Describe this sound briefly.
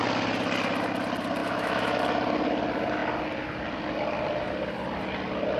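Douglas AD-5W Skyraider's Wright R-3350 eighteen-cylinder radial engine and propeller at power on a pass, growing louder.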